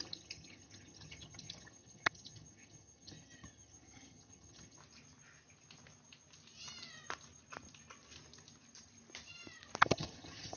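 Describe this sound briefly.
Kittens eating from a plate, with scattered small clicks and knocks of chewing and the plate.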